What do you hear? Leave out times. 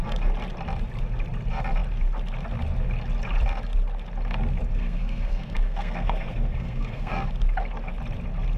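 Water splashing and sloshing right at a camera riding low on the surface of a moving boat, in irregular gushes, over a steady low rumble.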